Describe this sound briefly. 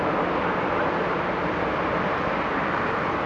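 Steady outdoor background noise, an even hiss with no distinct engine sound.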